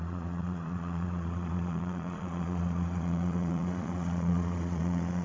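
Engine of a rice-hauling tractor running steadily as it pulls a trailer loaded with rice sacks: a low, even hum that grows a little louder partway through.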